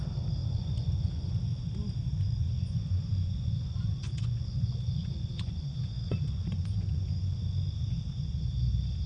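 Crickets chirping in a steady, continuous high drone over a steady low rumble, with a few faint snaps from the campfire.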